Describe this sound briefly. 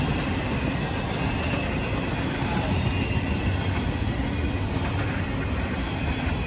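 CSX double-stack intermodal train rolling past: a steady rumble and clatter of loaded container well cars on the rails, with thin high wheel squeals now and then.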